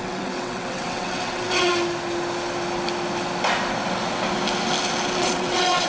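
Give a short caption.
Tigercat rubber-tired drive-to-tree feller buncher working in pine: a steady engine and hydraulic drone with a constant whine.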